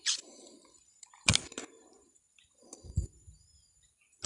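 About four brief rustles and taps with quiet between: a hooked oscar fish flapping against dry grass as it dangles on the line.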